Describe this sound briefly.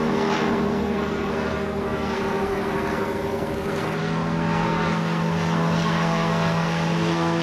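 Rotax 582 two-stroke engine and propeller of a light ultralight-class aircraft droning steadily as it flies overhead.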